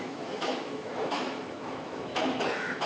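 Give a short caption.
Passenger train carriages rolling slowly past, their steel wheels clacking over the rail joints.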